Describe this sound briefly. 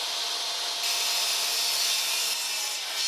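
Bench table saw switched on with a click and spinning up to a steady whine.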